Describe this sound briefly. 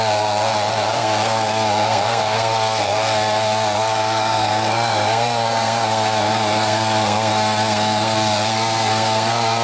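Small air-cooled engine of a CY50 mini tiller running steadily under load as its four rotary blades till and weed the soil, its pitch wavering slightly as the load changes.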